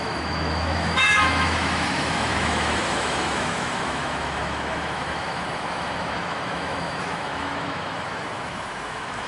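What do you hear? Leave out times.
Steady street traffic with a vehicle passing.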